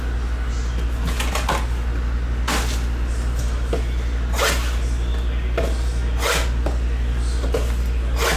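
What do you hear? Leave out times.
A dozen or so scattered light clicks and taps, from hands handling boxes and objects at a desk, over a steady low electrical hum.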